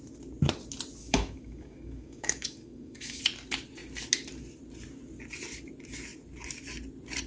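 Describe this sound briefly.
Seasonings being shaken and sprinkled over raw chicken and chopped vegetables in a stainless steel bowl.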